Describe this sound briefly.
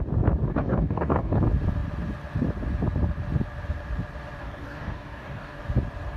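Scania lorry's engine running steadily to power its Fassi loader crane.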